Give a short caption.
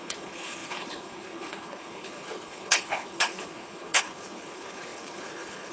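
Scattered light clicks and taps of small objects being handled at a table.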